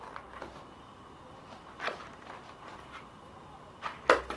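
Leather belt holster being handled and shifted on a belt: soft rustling with a sharp click about two seconds in, then a quick run of loud sharp clicks and knocks near the end.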